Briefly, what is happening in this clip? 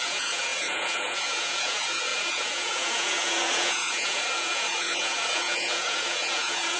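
BaByliss Big Hair rotating hot air brush running, blowing a steady hiss of hot air as it dries a section of hair.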